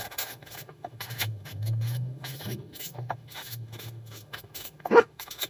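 Marker pen writing on a paper strip: faint, short scratchy strokes, with a low hum for a few seconds in the middle.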